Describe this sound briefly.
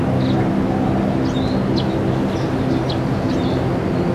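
Birds chirping over a steady background haze.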